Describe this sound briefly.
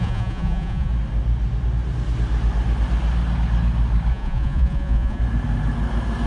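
Underfloor diesel engines of an East Midlands Railway Class 222 Meridian running loudly and steadily close by, with a deep engine hum.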